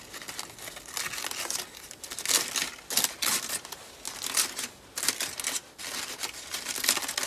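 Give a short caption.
Aluminium foil crinkling and crackling in irregular bursts as hands unwrap it from baked potatoes.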